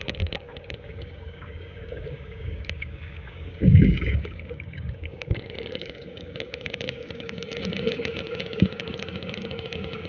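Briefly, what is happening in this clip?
Boat engine running steadily at sea, with scattered knocks and clicks and water sloshing.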